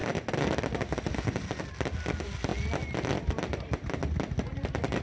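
Aerial fireworks barrage going off in a dense, unbroken stream of rapid bangs and crackles.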